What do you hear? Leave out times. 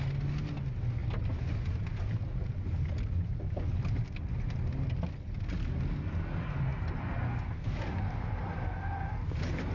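Volvo 740 engine at high revs, first as a steady loud drone from inside the car while it churns through mud.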